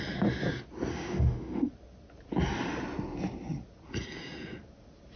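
A person breathing and sniffing close to the microphone, three soft breaths, with a few faint handling taps between them.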